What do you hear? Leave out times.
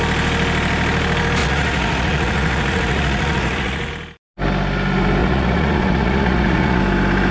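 John Deere 4400 compact tractor's three-cylinder diesel engine running steadily under way, heard from the driver's seat.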